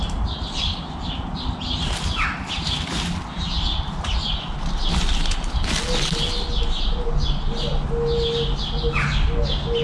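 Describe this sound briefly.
Wild songbirds chirping and singing in quick, high, overlapping calls.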